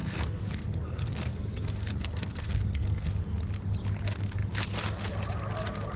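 Foil snack packet crinkling and rustling in a small child's hands, in scattered short crackles, over a steady low rumble.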